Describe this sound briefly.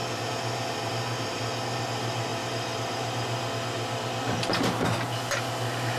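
Hardinge DSMA automatic turret lathe running its cutting cycle on bar stock under flooding coolant: a steady machine hum and cutting noise.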